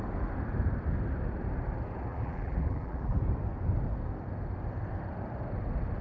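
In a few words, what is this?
ambient noise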